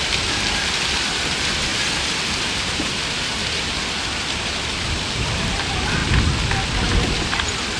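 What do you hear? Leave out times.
Steady hiss of water rushing through a PVC irrigation pipe outlet as its valve is handled.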